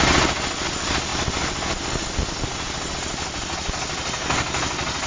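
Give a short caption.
Portable band sawmill running steadily while sawing a saman (rain tree) log: engine and band saw blade, with a constant high hiss.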